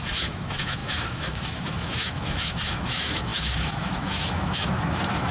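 A shop towel wiping and rubbing inside the bearing bore of a wheel knuckle: a series of short, irregular swishes. The bore is being cleaned of debris before the new hub bearing goes in.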